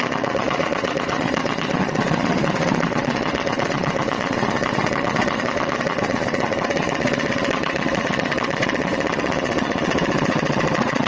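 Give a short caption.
Retrol 16cc single-cylinder model diesel stationary engine, with mechanical injection and compression ignition, running steadily at a fast, even firing beat. Its governor holds the speed without hunting up and down.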